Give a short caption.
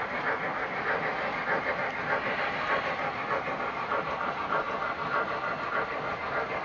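Steady running noise of O-gauge model steam locomotives on the layout's track: wheels rolling on the rails and locomotive motors running as the MTH Southern Pacific GS-4 comes round the curve.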